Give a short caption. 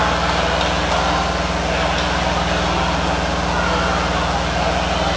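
Steady low electrical hum under a faint background murmur of voices.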